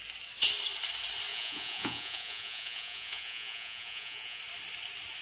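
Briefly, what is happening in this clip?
Battered cauliflower balls deep-frying in hot oil in a kadai, a steady sizzle.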